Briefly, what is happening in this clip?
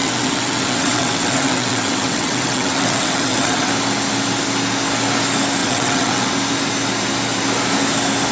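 LK Machinery TC-1200 vertical CNC drill-tap center running a G83 peck-drilling cycle: a steady machine hum with a strong even tone from the spindle and axis drives. The machine is running much slower than it ordinarily would because of its unstable footing.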